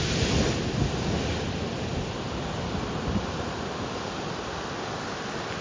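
Small sea waves washing in on the shore, the wash loudest in the first second and then slowly fading, with some wind rumble on the microphone.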